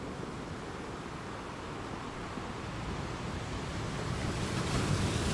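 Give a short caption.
Ocean surf breaking on a beach: a steady rush of waves.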